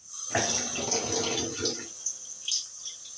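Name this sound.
water tap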